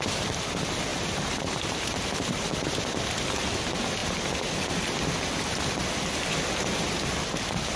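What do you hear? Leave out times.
Mountain stream cascading over rocks: a steady rush of water with many small splashes and drips throughout.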